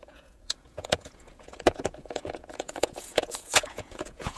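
Cardboard One Chip Challenge box being pried and torn open by hand: an irregular run of crackles, clicks and short tearing sounds from the paperboard, starting about a second in.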